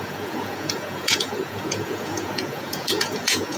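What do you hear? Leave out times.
A few sharp clicks of hard plastic Bakugan toy pieces being handled and snapped together.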